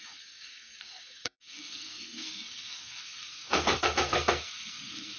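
Marinated chicken pieces sizzling as they fry in oil in a non-stick pan, stirred with a wooden spatula. The sizzle breaks off for an instant twice, and a rapid run of knocks lasting about a second sounds past the middle.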